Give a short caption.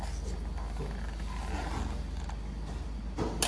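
Handling noises over a steady low hum.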